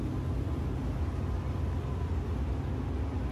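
Engines of a pack of dirt-track race cars running as they circle the dirt oval, a loud steady rumble.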